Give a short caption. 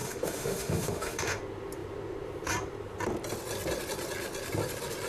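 Wire whisk stirring egg yolks in a stainless steel mixing bowl, with scattered light clinks and scrapes against the metal, as hot milk is poured in to temper the yolks for crème anglaise.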